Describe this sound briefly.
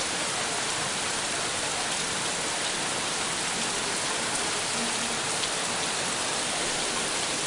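Steady rain pouring down in a thunderstorm.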